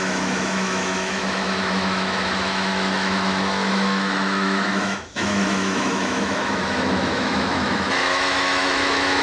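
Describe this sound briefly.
Handheld pneumatic body saw running steadily with a buzzing tone as it cuts car body sheet metal.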